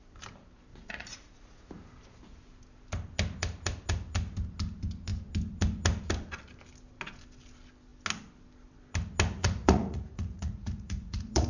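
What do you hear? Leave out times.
A knife chops raw meat on a plastic cutting board in two quick runs of strokes.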